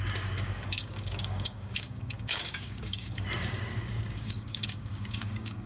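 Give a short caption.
Irregular light clicks, rattles and rustles of plastic corrugated wiring loom and a plug-in connector being handled and worked onto a wiring harness, over a steady low hum.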